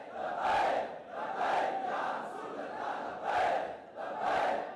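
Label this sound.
crowd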